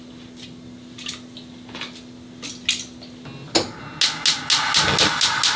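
A few soft knocks of daikon pieces going into a stainless pot. Then, about four seconds in, the gas burner is turned on: its spark igniter clicks sharply about four times a second over the hiss of gas catching into a flame.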